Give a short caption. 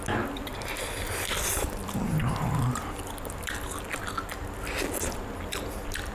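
Close-up chewing and biting of a spicy roast chicken leg piece: irregular wet clicks and occasional soft crunches.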